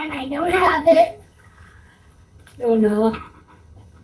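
Voice sounds with no recognisable words: one vocal sound about a second and a half long at the start, and a shorter one about three seconds in.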